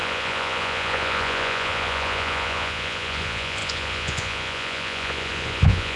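Steady low hiss and hum of room tone, with a few faint clicks about four seconds in and one brief low thump just before the end.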